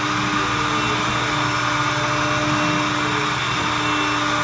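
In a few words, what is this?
window cleaning robot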